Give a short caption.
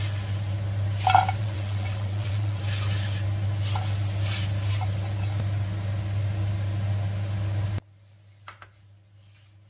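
A steady low hum with rustling and two sharp clinks as cut bell pepper pieces are handled into a nonstick frying pan.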